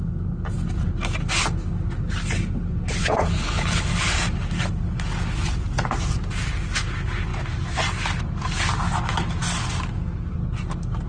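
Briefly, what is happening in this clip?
Paper and card rustling as a handmade junk journal is handled: the twine tie undone, pages flipped and paper tags slid out of pockets. Scattered short rustles and flaps at irregular intervals, a few louder ones, over a faint steady low hum.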